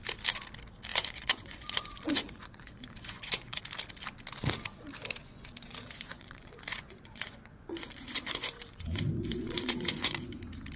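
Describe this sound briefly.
A 3x3 Rubik's cube being turned fast by hand: a rapid run of small plastic clicks and rattles as the layers snap round.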